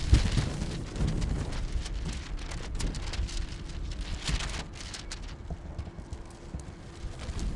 Saint-Nazaire, France - Son barreaux des grilles du Petit Maroc
Son des barreaux des grilles du petit Maroc frappé par une tige métallique tenue par une personne qui court, à proximité du sous-marin, suivi du son des rubans de chantier claquant au vent.